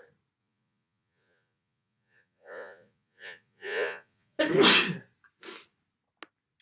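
A man sneezing, the sneeze brought on by tickling his nose: a few short breaths and a rising in-breath build up to one loud sneeze about four and a half seconds in, followed by a couple of short breaths.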